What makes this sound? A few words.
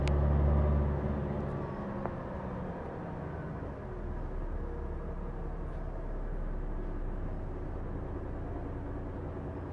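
bus engine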